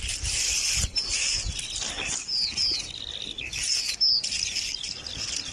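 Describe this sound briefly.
Small birds chirping with short, scattered curved notes, over a soft rustling as a hand brushes through young cereal leaves.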